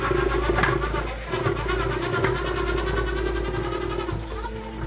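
Corded electric drill driving a stainless-steel honey extractor, the motor whirring steadily as the frames spin in the drum, with a couple of sharp clicks in the first second. The drill sound drops away near the end.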